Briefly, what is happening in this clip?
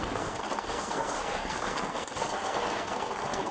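Steady rustling and crinkling of plastic bags as a large bag of pet food is dragged out from among trash bags in a dumpster.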